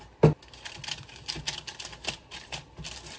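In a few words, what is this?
paper rustling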